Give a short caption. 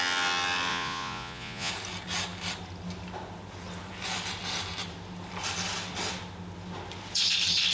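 Record Power planer-thicknesser running with a steady whine.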